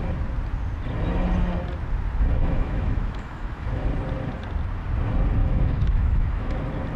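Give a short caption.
Wind on the microphone, under repeated faint clicks and creaks from a TU16 Tirfor hand winch as its forward lever is pumped back and forth to haul a load on the wire rope.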